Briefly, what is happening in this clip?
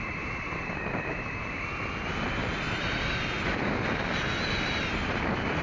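Small RC plane's electric motor and propeller whining in flight, heard from on board.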